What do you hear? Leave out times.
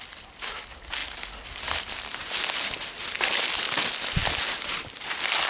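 Dry leaves, twigs and undergrowth rustling and crunching under the paws and muzzles of two golden retrievers foraging, and under the steps of a walker, in an irregular run of crackles and crunches.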